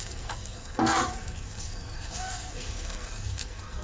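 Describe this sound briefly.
Rice-flour batter sizzling in the hot cavities of a cast-iron chitoi pitha pan as it is poured in from a cup, with a steady hiss that flares up several times. Occasional knocks and scrapes of the cup against the steel batter bowl and pan.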